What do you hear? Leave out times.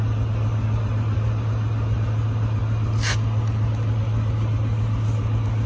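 A steady low hum, unbroken throughout, with a few short sharp clicks.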